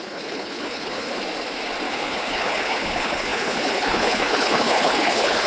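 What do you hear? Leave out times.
Coal-fired Gauge 3 live-steam model of an A3 locomotive hauling a rake of coaches past on a garden railway: a steady hiss of steam and wheels on the track.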